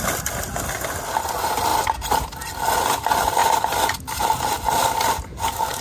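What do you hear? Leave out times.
Hand-cranked rotary drum grater turning, its metal drum scraping and crunching as food is pressed through it, with many small clicks and rattles.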